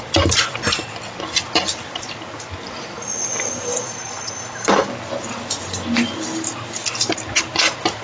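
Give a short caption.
People eating Maggi instant noodles: chewing and slurping, with scattered clicks and clinks of cutlery against plates.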